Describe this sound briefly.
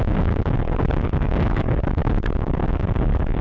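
Loud, steady wind rush on the microphone mixed with the engine and road noise of a motor scooter riding at highway speed.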